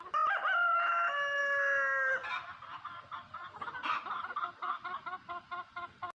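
A rooster crows once, one long call of about two seconds, then chickens cluck in a quick run of short notes.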